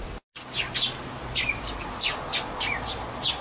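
Wild birds chirping outside: a quick run of about a dozen short, high chirps, each falling in pitch, starting about half a second in.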